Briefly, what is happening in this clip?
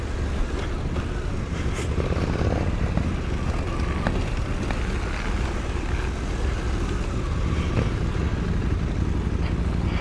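KTM adventure motorcycle engine running continuously while riding, with a few rattles and knocks.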